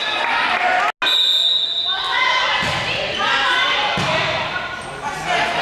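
Players' and spectators' voices calling and shouting in a gym during a volleyball game, echoing in the hall, with a few ball hits. The sound cuts out completely for a moment about half a second in.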